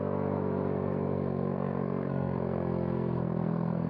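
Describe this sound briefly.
Small motorcycle's engine running steadily under throttle, heard from the rider's seat.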